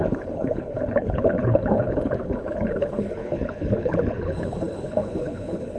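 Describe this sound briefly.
Scuba regulator bubbles heard underwater: long gurgling rushes of exhaled air, broken a few times by brief quieter gaps.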